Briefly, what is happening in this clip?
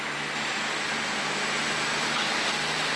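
JR Central KiHa 85 series diesel multiple unit running along a station platform.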